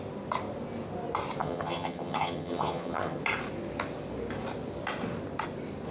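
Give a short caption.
A metal utensil scraping and tapping on a ceramic plate while flour and breadcrumbs are stirred together into a coating mix: faint, irregular light clicks and scrapes.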